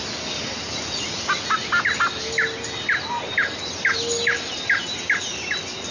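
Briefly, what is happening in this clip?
Several birds chirping and singing.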